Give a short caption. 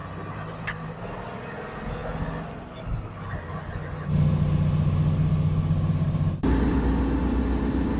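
Diesel truck engine running steadily on the move, heard from inside the cab.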